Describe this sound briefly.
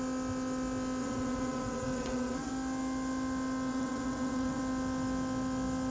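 Electric fuel pump running steadily with a high electric hum while priming a Land Rover Td5's fuel system with diesel, so the injectors can be checked for leaking seals.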